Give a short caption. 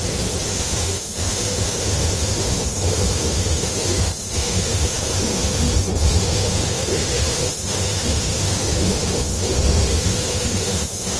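Compressed-air gravity-feed spray gun hissing steadily as it sprays paint onto a car body.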